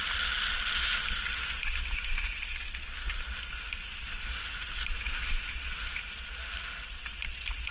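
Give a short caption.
Mountain bike being ridden fast over a rocky, gravelly forest trail, heard from a camera mounted on the bike or rider. Deep rumble with knocks and rattles as the bike goes over the bumps.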